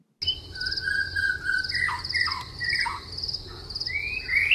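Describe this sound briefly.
Birds singing in a garden, a mix of repeated whistled notes and quick downward slurs, over a steady high-pitched pulsing buzz.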